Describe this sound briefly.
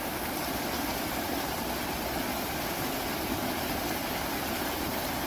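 Steady rushing and splashing of a row of fountain jets arching water over a footbridge into a lake.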